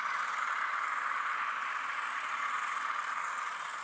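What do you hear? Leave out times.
N gauge model diesel locomotives with Zimo sound decoders running, their small on-board speakers playing recorded diesel engine sound that is thin, with little bass.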